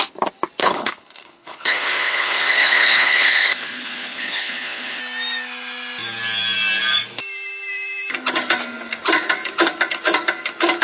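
Woodworking machine noises cut together: a few sharp knocks, then a bandsaw cutting through a wooden board for about two seconds, then a steady machine whine, and near the end a rapid run of sharp knocks.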